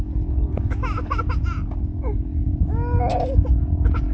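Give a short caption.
Distressed human voices crying and screaming in a heated quarrel: several long, high-pitched wails that waver up and down.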